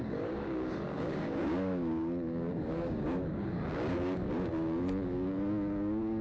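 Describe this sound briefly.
Dirt bike engine revving hard and falling off again and again as the rider works the throttle and gears on a motocross track, heard close up from an onboard camera, with rushing wind noise over the microphone.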